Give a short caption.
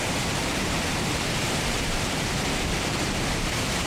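Ocean surf and wind: a steady, even wash of noise with no single wave standing out.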